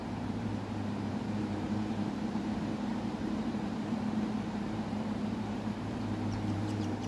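Steady low mechanical hum over a light hiss. In the last second a few faint high peeps, from the black downy chick being hand-fed.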